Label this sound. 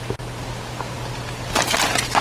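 plastic packaging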